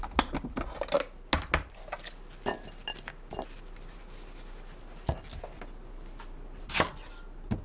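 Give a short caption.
Kitchen knife chopping on a cutting board.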